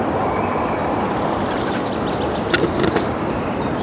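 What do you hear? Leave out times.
Songbirds singing in leafless woodland.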